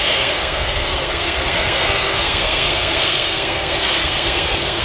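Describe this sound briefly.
Boeing 747-8 Freighter's four GEnx turbofan engines running loud and steady, with a high thin whine over the jet noise.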